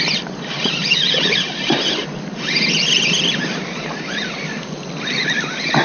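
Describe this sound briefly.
Splashing water from a hooked blotched snakehead being fought and drawn in on a light spinning rod.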